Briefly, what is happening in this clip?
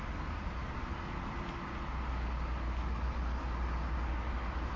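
Road traffic passing on a city street.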